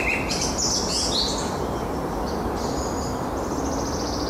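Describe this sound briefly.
Songbirds singing.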